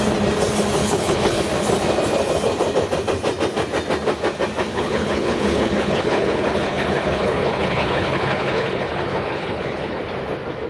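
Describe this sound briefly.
Freight train cars rolling past with a steady rumble and the clickety-clack of wheels over the rail joints.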